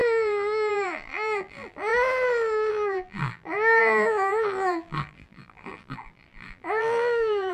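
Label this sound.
baby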